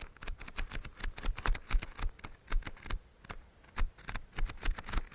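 Book pages being flipped one after another, each page giving a crisp paper flick or slap in a rapid, irregular run. The flicking stops abruptly just before the end.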